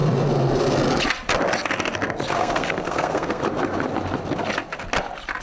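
Skateboard wheels rolling over stone floor tiles with a continuous rough rumble, broken by sharp clacks of the board a few times: about one and a half seconds in, around two and a half seconds, and near the end.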